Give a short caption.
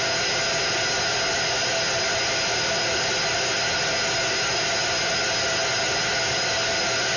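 K40 CO2 laser cutter running while it engraves a tumbler on a rotary attachment: a loud, steady, fan-like noise with a constant high whine.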